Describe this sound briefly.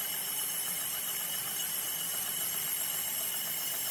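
A metal lathe turning a tractor brake drum, with the cutting tool machining the drum's face: a steady machine noise with a high-pitched whine.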